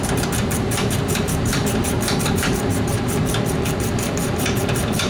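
Ratcheting wrench clicking rapidly, several clicks a second, as it backs out a 13 mm brake caliper bracket bolt.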